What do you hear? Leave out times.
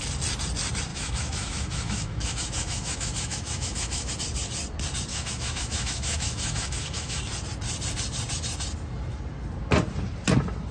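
A flat wooden stick scraping caked dried mud off the housing of a Hitachi S12-88 12 V starter motor, a steady rasping scrape.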